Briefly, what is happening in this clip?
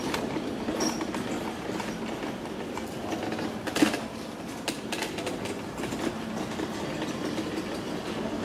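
Wheelchair rolling over cobblestone paving, its wheels and frame rattling and clattering without a break.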